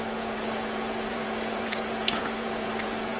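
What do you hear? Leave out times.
Steady machine hum with several fixed tones, and a few faint, light clicks from small parts being handled against a plastic pump housing.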